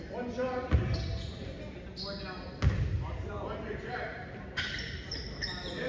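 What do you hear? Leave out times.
Basketball bouncing on a gym's wooden floor, the thuds echoing in a large hall, with players and onlookers calling out.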